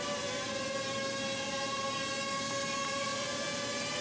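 Ryze Tello mini quadcopter hovering, its propellers giving a steady buzz.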